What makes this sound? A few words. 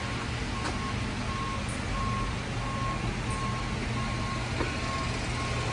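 backup alarm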